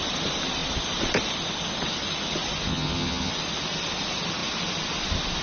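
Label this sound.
insects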